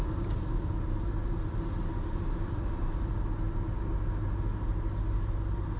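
Steady in-cabin drone of a Dacia Jogger Hybrid 140 driving at motorway speed, mostly low tyre and road rumble with the engine running.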